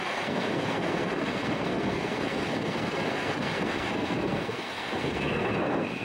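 Thalys high-speed train pulling out, a steady rumble of wheels on track. A high, steady squeal comes in near the end.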